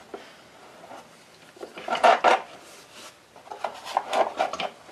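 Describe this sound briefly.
Adjustable wrench working a bolt on the tubular front handle of a Stihl TS400 cutoff saw: repeated bursts of metal clinking, clicking and scraping with short pauses between.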